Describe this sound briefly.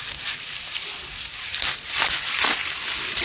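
Dry grass stems crackling and rustling as a hand rummages through a clump and pulls at it, in irregular crisp crackles.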